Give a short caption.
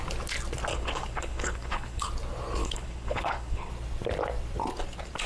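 Close-miked eating of meatball spaghetti in tomato sauce with cheese.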